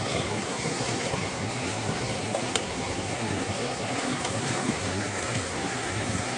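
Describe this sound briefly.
Jungle stream running over rocks: a steady rush of water.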